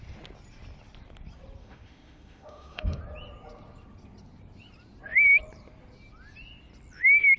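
A person whistling to call a dog: two short whistles, each sliding up and then holding. Then a quick run of about seven sharp clicks, like kissing or tongue-click calls.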